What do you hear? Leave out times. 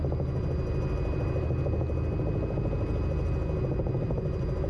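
Helicopter in steady flight heard from inside the cabin: an even, loud drone of rotor and engine with a thin steady whine above it.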